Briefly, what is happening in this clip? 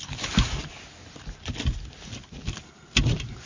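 A striped bass flopping and thrashing in a landing net on a boat deck while it is being unhooked: several irregular heavy thumps and knocks against the deck.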